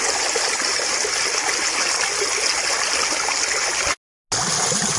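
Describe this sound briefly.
Small mountain stream running over rocks, a steady rush of water.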